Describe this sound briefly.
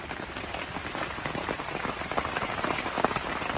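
Heavy rain falling steadily, a dense hiss full of small drop taps, heard from inside a fishing bivvy tent with its door open onto the lake.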